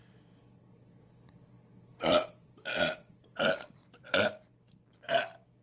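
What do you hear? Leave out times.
A man burping on purpose.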